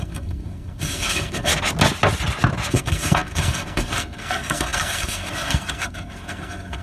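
Thin vacuum-formed styrene sail sheets handled and flexed, rubbing and crackling, with a cluster of sharp clicks and pops about one and a half to three seconds in.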